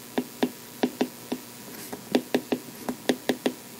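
Stylus tapping and clicking against a tablet screen while handwriting: faint, irregular clicks, a few a second.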